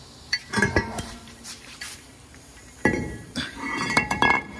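Metal tools and steel brake parts clinking and clanking against each other as they are handled. The sound comes in two bunches of sharp knocks with a ringing tone, a short one about a second in and a longer one from about three seconds to near the end.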